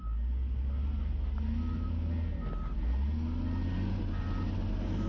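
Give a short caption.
Caterpillar 950F wheel loader's diesel engine running.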